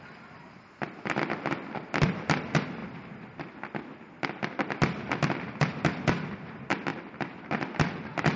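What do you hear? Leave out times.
Fireworks display: volleys of sharp bangs and crackles in clusters.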